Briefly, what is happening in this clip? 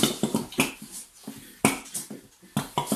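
Squeeze bottles of white PVA glue being pressed out into plastic tubs, spluttering and squelching in a quick, irregular series of short bursts as air and glue are forced out of the nozzles.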